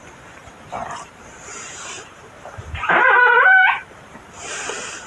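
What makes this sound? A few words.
whine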